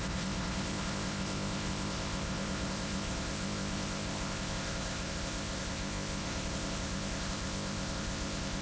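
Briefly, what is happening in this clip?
Steady electrical mains hum with a hiss over it.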